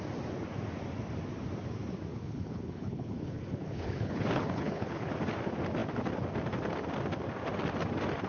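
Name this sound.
wind noise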